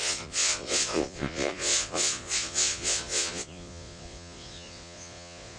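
A broom swishing in quick, even strokes, about three a second, as it sprinkles liquid; the swishing cuts off abruptly a little past halfway, leaving near quiet with a few faint chirps.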